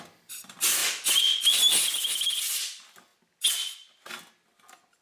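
Compressed-air blow gun clearing aluminium drill chips out of a freshly drilled hole: one long hissing blast with a whistling tone about a second in, then a few short puffs.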